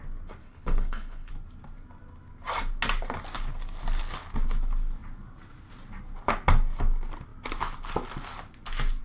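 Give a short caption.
Hockey card pack wrappers being torn open and crinkled by hand, in irregular bursts of tearing and rustling.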